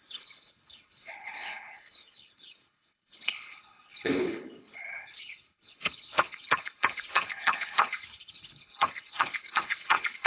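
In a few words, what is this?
hammer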